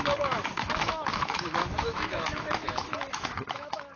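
Hooves of several horses clip-clopping on an asphalt lane, a quick irregular patter of strikes that fades toward the end. Faint voices of the riders sound underneath.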